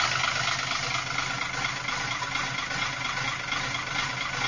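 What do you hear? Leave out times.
Fiatagri F100 tractor's diesel engine idling steadily just after a cold start, with a fast even beat from the exhaust.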